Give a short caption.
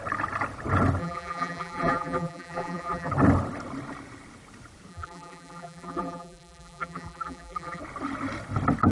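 Kayak paddling: water splashing and dripping from the paddle blades in uneven bursts of strokes, with a few sharp knocks, likely the paddle striking the plastic hull.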